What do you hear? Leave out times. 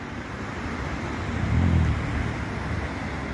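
Steady rushing of a fast-flowing mountain river over rapids.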